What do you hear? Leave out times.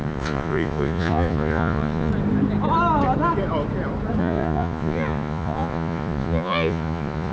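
Distant voices of several people calling and shouting across an open field, with a steady low hum underneath.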